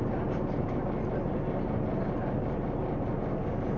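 VDL Citea SLFA 180 articulated bus's engine running steadily, a constant low hum with an even level and no change in pitch.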